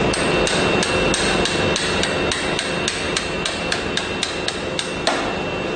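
Light, rapid hammer taps driving the pin back into the stub shaft of a progressing cavity pump's drive shaft, about three taps a second for some five seconds, ending with one harder strike.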